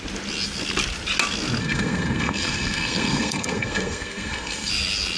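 Yeti SB4.5 mountain bike rolling over a dirt trail: steady tyre and drivetrain rattle, with one sharp clack about one and a half seconds in and a lighter one about two seconds later.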